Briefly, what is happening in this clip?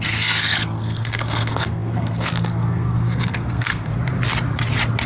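Small hand trowel scraping and smoothing wet cement repair mortar along a crack in a terrazzo floor, in irregular gritty strokes with a few sharp clicks.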